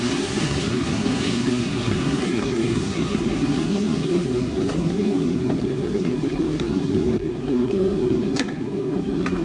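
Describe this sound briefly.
Deer meat and green peppers sizzling in a nonstick frying pan as they are stirred with a spatula and wooden spoon, with a few sharp taps of the utensils on the pan. Under it runs a steady, loud hum from a motor with one constant tone.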